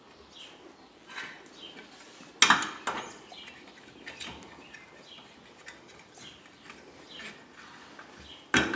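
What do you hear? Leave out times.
Light metallic clinks and clicks of lug nuts being threaded onto a space-saver spare wheel's studs and a lug wrench being fitted to the nuts.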